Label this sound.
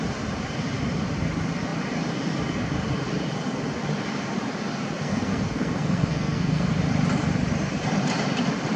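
excavator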